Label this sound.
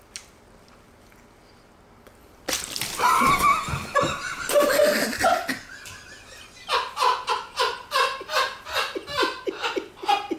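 laughter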